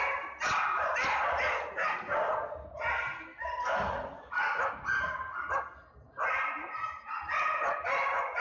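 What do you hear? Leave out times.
Dogs barking over and over, almost without pause.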